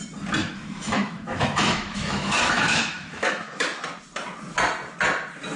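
Kitchenware clattering: a run of irregular knocks and clinks of dishes and utensils being handled, several of them loud.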